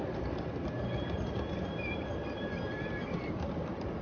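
G-scale model freight train of coal hopper cars rolling along the track: a steady rumble of wheels on rail. A thin high squeal joins about a second in and fades out near the end.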